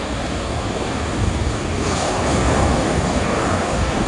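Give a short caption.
Sea surf breaking on a sandy beach.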